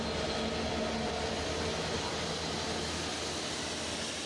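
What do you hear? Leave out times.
Two Class 66 diesel-electric locomotives passing, their EMD two-stroke V12 engines running with a low steady drone under the rumble and hiss of wheels on rail.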